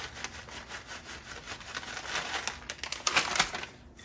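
Plastic bag of shredded cheese crinkling and rustling as the cheese is shaken out into a glass bowl, with a louder burst of crinkling about three seconds in before it dies away.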